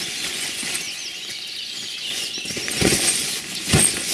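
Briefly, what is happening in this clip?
Footsteps crunching through dry leaf litter and brush, with scattered sharp snaps and knocks of twigs and gear.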